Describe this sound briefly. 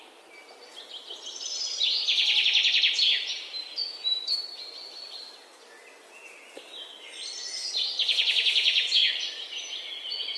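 Songbird singing.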